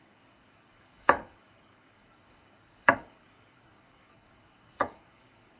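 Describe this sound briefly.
A chef's knife slicing a cucumber into thin rounds on a plastic cutting board.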